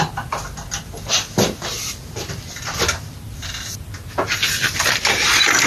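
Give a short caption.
Hands handling a magnifying lamp and its arm in a wooden clamp jig: irregular knocks, clunks and scrapes of metal against wood.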